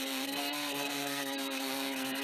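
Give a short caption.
Stihl MS 880 two-stroke chainsaw with a long 105 cm bar, mounted in a chainsaw mill and ripping lengthwise through an oak log. The engine holds steady high revs under load, its pitch wavering slightly a few times as the cut loads it.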